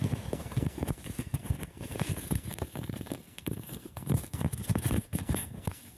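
A person moving about inside a cluttered old car: irregular knocks and taps with rustling of plastic bags and debris, and two louder knocks past the middle.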